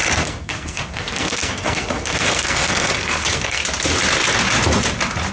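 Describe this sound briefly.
A sterile catheter pack's wrapping crinkling and rustling as it is opened by hand, with a few sharp crackles early.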